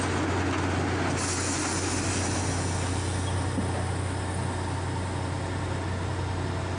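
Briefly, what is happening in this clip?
Railway track maintenance machine running and moving slowly past along the track: a dense, steady mechanical noise over a low engine hum.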